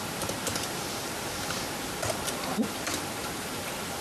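Typing on a Lenovo C330 Chromebook's laptop keyboard: soft, irregular key clicks, a few in the first second and a few more about two to three seconds in.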